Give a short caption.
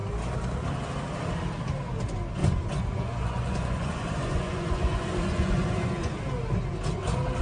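Case Maxxum 5130 tractor's diesel engine running under way, heard from inside the cab.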